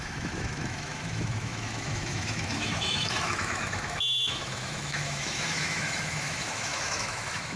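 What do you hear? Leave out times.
Town street traffic: motorcycle engines running past, with repeated short horn toots.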